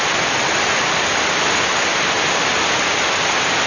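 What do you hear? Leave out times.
Swollen river in flood, muddy water rushing fast over rocks: a steady, unbroken rush of water.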